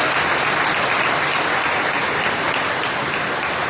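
Audience applauding steadily, the clapping easing off near the end.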